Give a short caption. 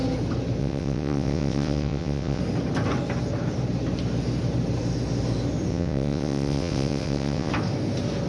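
Hydraulic excavator's diesel engine running steadily under load while digging, with a few scattered sharp clicks and knocks as the bucket works mud and rock.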